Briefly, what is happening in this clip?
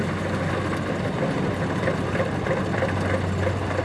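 Kubota tracked rice combine harvester's diesel engine running steadily under load.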